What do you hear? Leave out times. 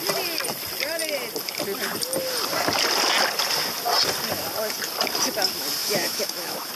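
Water splashing and lapping against a plastic sea kayak as it is paddled, with short knocks and splashes from the strokes; later, faint voices.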